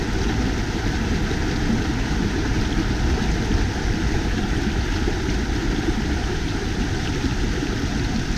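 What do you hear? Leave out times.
Mountain stream rushing steadily over rocks in a tunnel under snow.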